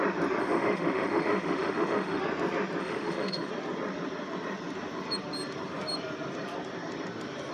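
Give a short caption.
G-scale LGB model of an HSB class 99 steam tank locomotive chuffing in a steady rhythm as it approaches, with the running noise of its wheels and wagons on the track.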